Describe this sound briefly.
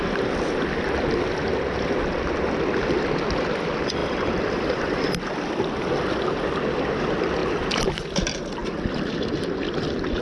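Shallow river current rushing steadily over rocks.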